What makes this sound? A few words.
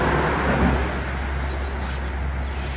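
ambient noise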